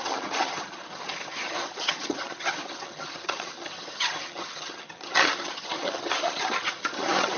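Latex 260 modelling balloons rubbing and squeaking against each other and against fingers as they are twisted and wrapped, with many short squeaks and scrapes.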